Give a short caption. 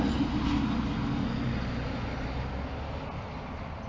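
A vehicle running on a paved road.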